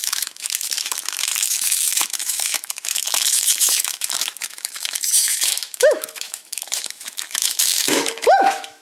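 Foil balloon packet crinkling and crackling as it is squeezed and pulled open by hand, with many small rapid crackles throughout.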